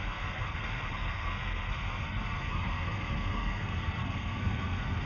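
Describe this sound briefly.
Model train running along layout track, picked up by a camera riding on it.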